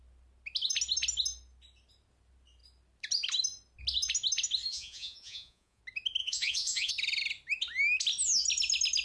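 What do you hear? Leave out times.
European goldfinch singing.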